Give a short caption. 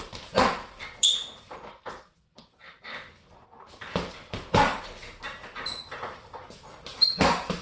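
Boxing gloves striking a hanging Everlast heavy bag in quick flurries of several punches, with short pauses between combinations.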